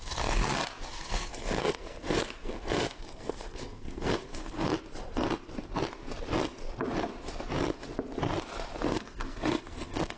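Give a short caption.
Close-miked crunching and chewing of shaved ice: a dense, continuous run of sharp icy crunches.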